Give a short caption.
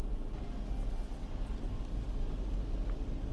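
Car driving on a wet road, heard from inside the cabin: a steady low rumble of engine and tyre noise.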